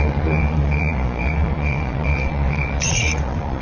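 A cricket chirping steadily, about three short chirps a second, over a low hum, with one brief hiss about three seconds in.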